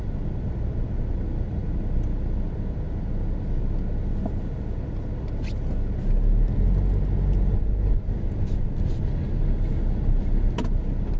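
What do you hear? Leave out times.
Pontiac Sunfire heard from inside the cabin as it reverses and moves off: a steady low rumble of engine and road, swelling a couple of times, with a few small clicks.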